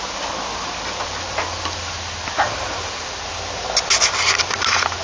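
Kittens chewing and biting corn kernels off the cob: scattered small clicks, then a quick run of louder clicks in the last third.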